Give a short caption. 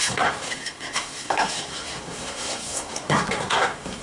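Cardstock being folded along its score lines and creased flat by hand on a scoring board.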